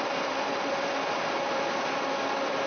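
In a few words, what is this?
chip mounter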